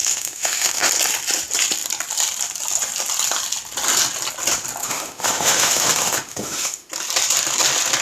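Plastic packaging crinkling and rustling as the plastic-wrapped bundle of diamond-painting drill bags and the plastic-covered canvas are handled, with a brief pause about seven seconds in.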